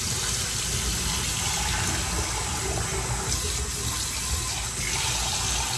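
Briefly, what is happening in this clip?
Kitchen tap running steadily into the sink while a cooking pot is rinsed out under it.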